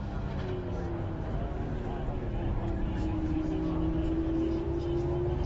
Towcester, UK - british motorcycle grand prix 2022 ... moto grand prix ...
british motorcycle grand prix 2022 ... moto grand prix practice start ... dpa 4060s on t bar on tripod to zoom f6 ...